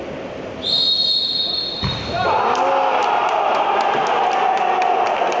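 A referee's whistle blown once for about a second, starting about half a second in; then spectators cheering and shouting, with many sharp repeated beats.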